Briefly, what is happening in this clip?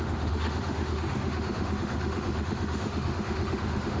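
Engines of a small concrete mixer and its lift machine running steadily as concrete is mixed, tipped into the hoist bucket and lifted.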